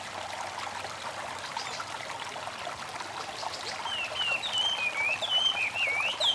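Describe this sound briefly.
Babbling stream trickling steadily.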